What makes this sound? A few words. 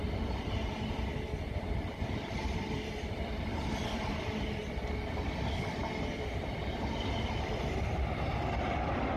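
diesel train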